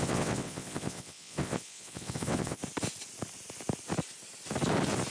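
Compressed-air blow gun blasting loose rust and dust off a rusty wrench: a loud hiss, strong at first, wavering and uneven through the middle, then strong again near the end.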